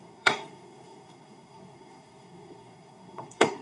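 Two sharp knocks of cookware against a ceramic casserole dish, about three seconds apart, as the skillet and a wooden spatula hit the dish while the sausage and cabbage mixture is scraped in.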